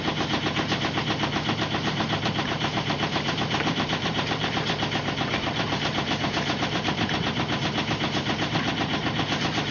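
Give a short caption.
The freshly rebuilt inboard engine of a 1965 Alberg 30 sailboat running steadily with a rapid, even pulse as the boat motors out of its slip.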